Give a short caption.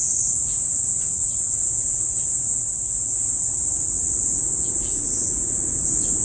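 Dense insect chorus shrilling in a steady, high-pitched drone.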